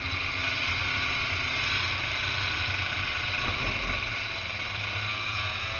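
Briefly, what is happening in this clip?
A Vortex ROK 125cc two-stroke kart engine heard from the driver's helmet.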